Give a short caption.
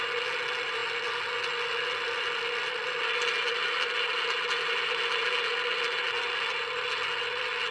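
Magnetic stir bar rattling and grinding steadily in a reaction flask, the strange noise it makes as solid forms and thickens the mixture.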